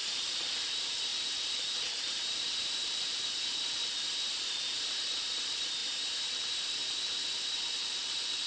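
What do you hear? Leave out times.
Food processor motor running steadily as it grinds dry, hard leftover gingerbread into crumbs for ginger flour: a loud, even whir with a thin high whine.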